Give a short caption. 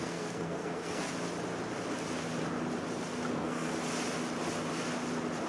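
A motorboat's engine running at a steady hum, under wind buffeting the microphone and water rushing along the hull.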